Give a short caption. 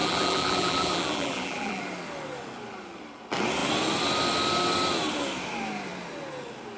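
Ninja Auto-iQ blender motor running an automatic program on a smoothie.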